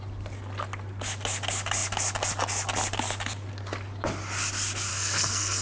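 400-grit sandpaper worked by hand over the wet, crazed paint of a 1975 Ford Gran Torino's body panel, wet-sanding the finish down. First comes a run of small scratchy clicks, then a sharp click about three and a half seconds in, then steady hissing strokes of paper on paint.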